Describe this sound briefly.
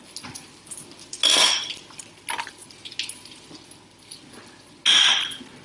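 Kitchen dishes and cutlery being cleared away: a run of small clinks and knocks with several louder clatters spread through.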